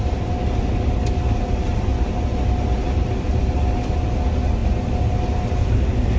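Combine harvester running steadily while harvesting soybeans: a deep, even engine drone with a steady whine on top.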